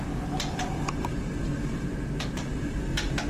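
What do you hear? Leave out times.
Remote-control John Deere 6920 toy tractor pulling a dump wagon: its small electric drive motor and gearing whirring steadily, with many small clicks.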